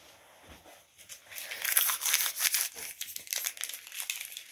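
Crinkling and rustling of small collectible-card packets being handled, starting about one and a half seconds in.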